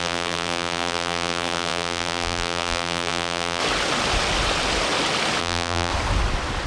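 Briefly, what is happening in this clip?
Mountain stream rushing and splashing over boulders, heard close up as a steady wash of water noise.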